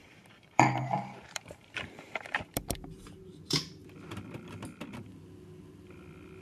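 Sharp clicks and light clatter of small plastic makeup tubes and caps being opened, handled and set down. The loudest knocks come about half a second in and about three and a half seconds in, with quicker small clicks between.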